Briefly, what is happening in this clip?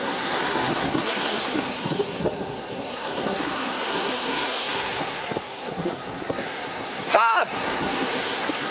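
Surf breaking and washing onto a sandy beach, with wind buffeting the microphone.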